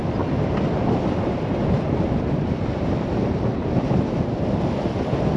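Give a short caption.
Wind buffeting the microphone of a camera on a moving vehicle, over tyre and road noise from driving a gravel road.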